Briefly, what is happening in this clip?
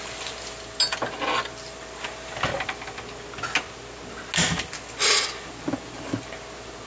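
Scattered clinks and knocks of a wooden stirring stick and glassware against a glass coffee server, as brewed drip coffee is stirred and handled.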